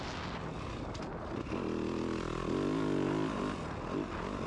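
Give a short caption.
Yamaha dirt bike engine being ridden hard, its pitch rising and falling over and over as the rider accelerates, shifts and backs off the throttle.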